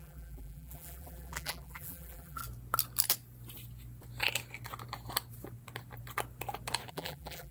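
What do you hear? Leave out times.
Small clicks and taps from a fountain pen and glass ink bottle being handled while the pen is filled with ink.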